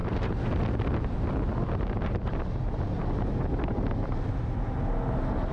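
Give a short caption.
Porsche 718 Cayman GT4 RS's flat-six engine under hard acceleration, heard from inside the cabin with wind and road noise.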